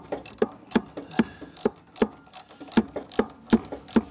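Hand ratchet wrench clicking in steady strokes as a nut is run back down, about two to three loud clicks a second with fainter clicks between.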